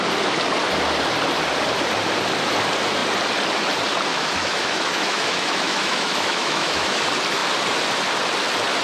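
River water rushing steadily over the broad, smooth rock ledge of Kamafuchi Falls, a shallow cascade.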